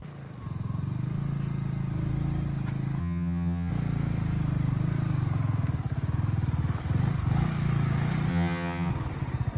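Yamaha R15 sportbike's single-cylinder engine running at low revs as the bike is ridden slowly over a rough, muddy track, the pitch shifting a little with the throttle. It starts about half a second in and cuts off near the end.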